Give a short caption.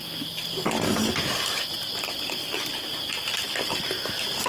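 Raccoons chewing cat food from a bowl: scattered small clicks and crunches.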